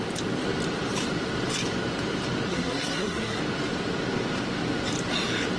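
Steady running noise of a car idling with its air conditioning on, heard inside the cabin. A few brief clicks and smacks from eating off a fork and sipping through a straw come through it.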